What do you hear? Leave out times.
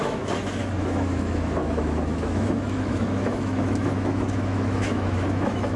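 A heavy vehicle's engine running with a steady low drone.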